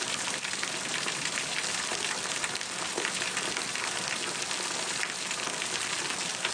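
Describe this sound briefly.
Waterfall: a steady, loud rush of falling water.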